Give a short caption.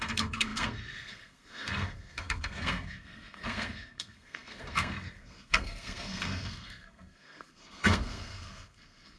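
Hand tools and metal fittings clicking, clanking and scraping during work on a furnace gas valve.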